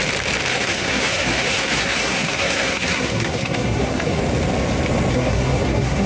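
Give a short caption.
Heavy rain pounding on a moving vehicle's windshield and roof, heard from inside the cab, with tyre and road noise.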